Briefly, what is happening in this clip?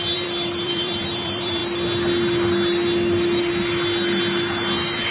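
Steady rush of storm wind and heavy rain.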